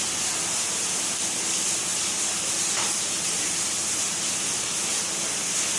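A steady background hiss, with one short click about three seconds in.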